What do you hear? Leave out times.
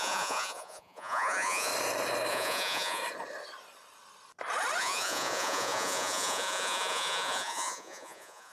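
Ryobi attachment-capable string trimmer driving a Viyuki 8-inch brush cutter blade, run in three bursts while cutting through small saplings.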